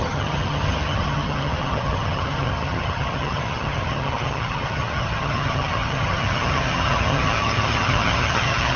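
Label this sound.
vehicle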